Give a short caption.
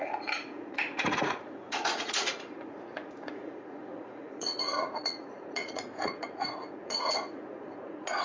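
Glassware and kitchen utensils clinking and knocking while a cocktail is put together.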